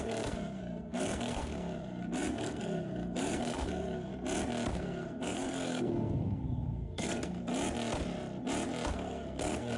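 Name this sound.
car engine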